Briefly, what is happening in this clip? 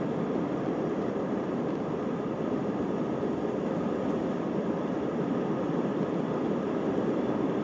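Steady cabin noise inside an Airbus A320 moving on the ground under jet engine power.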